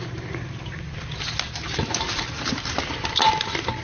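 Handling of bell pepper plants: soft rustling with a few sharp snaps and clicks, the loudest about three and a half seconds in and another at the end, as peppers are picked by hand.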